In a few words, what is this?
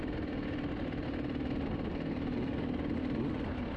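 dirt bike engine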